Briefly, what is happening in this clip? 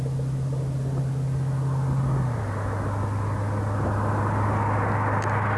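A 1991 Corvette convertible's V8 running steadily at cruise.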